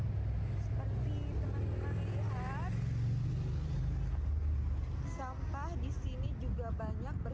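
Loud, steady low rumble of city street traffic. Voices of passers-by come through it about two and a half seconds in and again in the second half.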